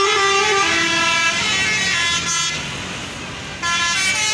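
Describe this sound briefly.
A tour bus's multi-tone 'telolet' horn playing a quick stepping tune in two long runs.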